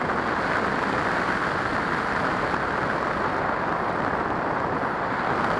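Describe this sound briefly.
Steady rush of airflow over the onboard camera of a Radian RC glider in flight, with a few faint ticks.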